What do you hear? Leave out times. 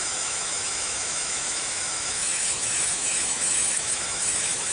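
Steady, thin, high hiss with no distinct knocks or clicks.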